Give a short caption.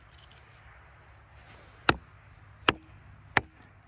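A Fiskars hatchet chopping dry, seasoned wood, thought to be oak, on a chopping block.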